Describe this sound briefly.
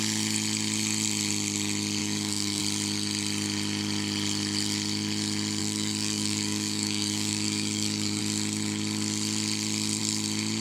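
Portable fire pump's engine running steadily under load while pumping water from a tank through suction hoses into the hose lines.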